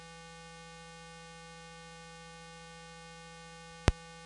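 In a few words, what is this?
mains hum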